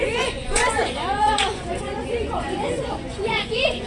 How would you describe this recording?
Es la jornada 2022 de Interludios, un espacio de reflexión y creación desde las artes escénicas, dramaturgias y sonoras. Registrado en formato bianual con Zoom H3-VR